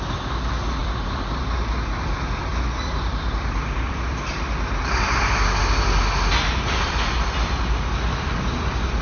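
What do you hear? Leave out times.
Vietnam Railways passenger train rolling away along the track, a steady low rumble.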